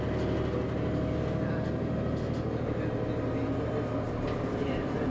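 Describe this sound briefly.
A 2009 New Flyer D40LFR city bus under way, heard from inside: its Cummins ISL diesel engine and Voith D864.5 automatic transmission running steadily, with a tone that slowly rises and falls as the bus changes speed.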